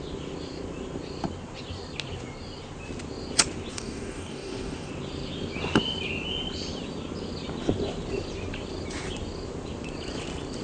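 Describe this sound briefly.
Outdoor ambience: an insect, likely a cricket, chirping in a steady, even rhythm.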